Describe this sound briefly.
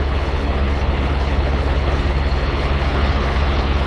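Agusta A109 helicopter idling on the ground: a steady low rumble with a constant hum that neither rises nor falls.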